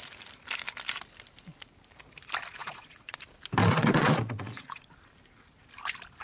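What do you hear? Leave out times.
Hands sloshing and scooping through shallow muddy water and waterlogged grass to pick out snails, with many small clicks of shells and twigs.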